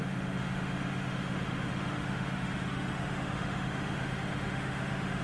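Heavy military truck engine idling steadily.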